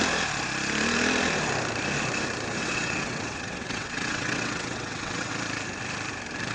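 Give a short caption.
Enduro motorcycle engine running under way, its revs rising and falling again and again as the rider works the throttle, heard from a camera mounted on the bike.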